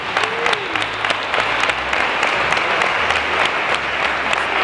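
Applause from a group of people, many hands clapping steadily.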